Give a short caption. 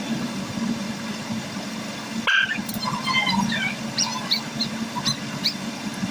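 Small dogs whining and yipping for a treat.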